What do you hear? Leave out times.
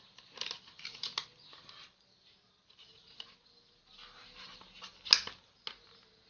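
Stiff cardboard flaps and pages of a lift-the-flap board book being handled: scattered taps, clicks and rustles of card.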